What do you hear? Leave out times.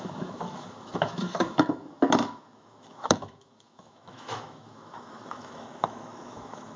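Tap water running into and splashing off a cooking pot in a stainless-steel sink as it is rinsed and scrubbed.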